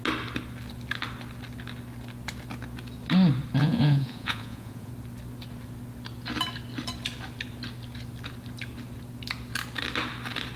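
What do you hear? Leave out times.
Close-up mouth sounds of a battered corn dog being eaten: crisp crunching and chewing as the crust is bitten and nibbled off the wooden stick, in scattered irregular clicks.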